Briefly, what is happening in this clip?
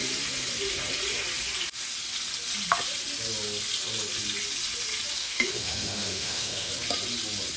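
Steady hiss of a hot pan of garlic stir-fried pea shoots still sizzling after the heat is turned off, with a few sharp clicks of chopsticks against the pan and plate as the greens are lifted out.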